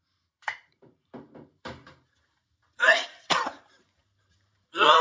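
A man coughing and clearing his throat in short separate bursts, with a longer, louder burst near the end as he drinks from a shaker bottle.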